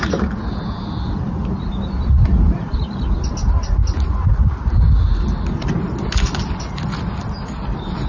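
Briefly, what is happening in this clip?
Thin black plastic plant pot crinkling and crackling as it is squeezed to free a tomato plant's rootball, with soil handled and pressed down by hand.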